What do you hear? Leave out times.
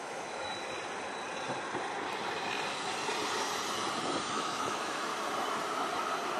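Two low-floor trams passing each other close by, their running noise on the rails growing louder as they draw near.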